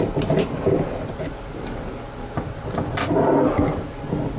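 Precision screwdriver turning small screws out of a plastic gimbal housing, with faint scraping and light clicks of handling. There is a sharp click a little after three seconds in, followed by a short, louder rustle.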